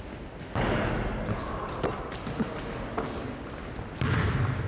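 Basketballs bouncing and thudding in an echoing gym. There are two loud hits, about a second in and near the end, and sharper single smacks between them.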